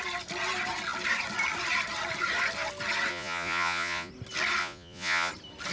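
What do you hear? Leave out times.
Milk squirting from a cow's teats into a steel bucket as it is milked by hand.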